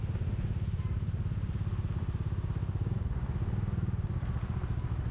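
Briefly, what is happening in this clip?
Bajaj Dominar 400's single-cylinder engine running steadily at cruising speed, heard from the rider's seat.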